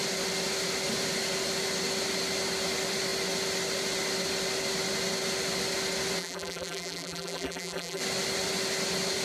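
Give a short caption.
Daewoo Puma 12L-B CNC lathe running under power, a steady hum with several held tones.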